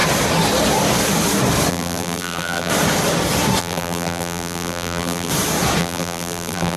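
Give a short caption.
Pouch packing line running: a steady clatter of conveyors and packing machinery, broken by irregular mechanical clacks and a few short bursts of compressed-air hiss from the pneumatic pick-and-place and case-packing equipment.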